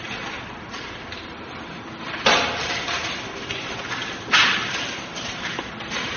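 Two sharp knocks about two seconds apart, each ringing briefly in an empty, bare-walled room, over a steady hiss of background noise.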